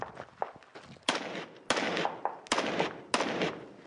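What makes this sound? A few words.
rifle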